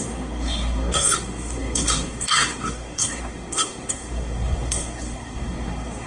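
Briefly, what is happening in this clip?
Spoon and fork clinking and scraping against plates at irregular intervals.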